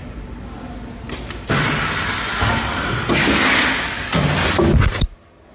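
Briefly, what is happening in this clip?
A semi-automatic tube filling and sealing machine cycling: its moving parts clunk and click as they set.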